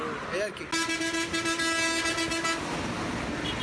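A vehicle horn sounds one steady blast of about two seconds over continuous road-traffic rumble.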